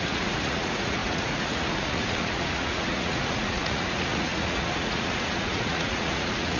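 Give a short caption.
Steady heavy rain falling and pattering on hard surfaces, an even hiss throughout.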